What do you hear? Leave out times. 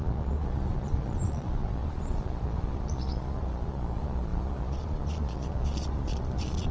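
Wild cottontail rabbit chewing apple peelings close to the microphone.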